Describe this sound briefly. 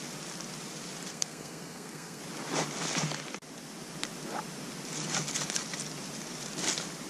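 Small campfire of dry tinder and twigs just catching, with scattered light crackles and the rustle of sticks being laid on it.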